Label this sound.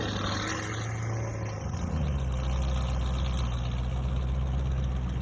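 car exhaust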